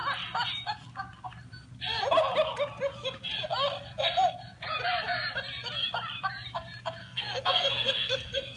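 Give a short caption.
Laughing monkey plush toy playing its recorded laughter in repeated bouts of cackles and giggles, with short breaks between them.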